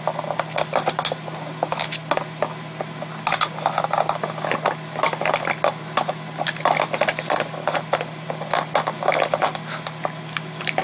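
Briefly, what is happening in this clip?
Pembroke Welsh Corgi crunching food from an Aikiou plastic puzzle feeder.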